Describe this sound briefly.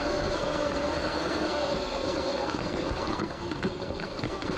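Sur-Ron X electric dirt bike riding rough single track: the electric motor's whine rises and falls with throttle and speed over steady rushing trail noise, with occasional knocks and rattles as the bike hits bumps.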